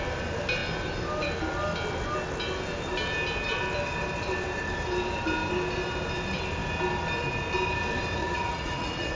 Farnital, Schweiz - Farnital-Farmer
Cowbells and a farmer calling his cows in the evening. Insects making noises.
Recorded with the internal stereo mikrophone of Tascam DR-100 MKII.
Reichenbach im Kandertal, Switzerland